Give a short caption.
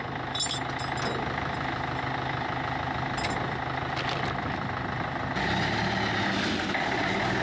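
Old International 554 tractor's engine running at a steady idle-like note.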